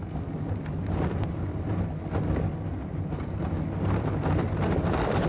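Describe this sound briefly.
Four-wheel-drive vehicle driving a rough gravel forest road, heard from inside the cabin and sped up to triple speed.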